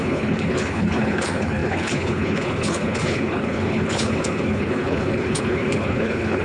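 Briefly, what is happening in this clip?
Steady low hum of a running fan.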